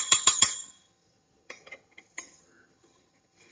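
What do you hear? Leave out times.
Metal ceiling-fan parts, the chrome housing and its mounting bracket, clinking and knocking as they are worked apart by hand.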